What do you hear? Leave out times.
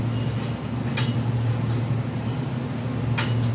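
A steady low mechanical hum.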